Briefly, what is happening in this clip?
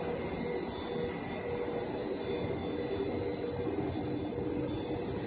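HDPE geomembrane extrusion line running in the factory: a loud, steady machinery drone with several constant high-pitched whines over it.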